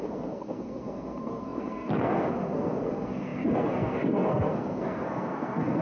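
Explosions going off in combat: a loud blast about two seconds in, then two more close together near four seconds, each trailing off in a rumble, over continuous battle noise that grows toward the end.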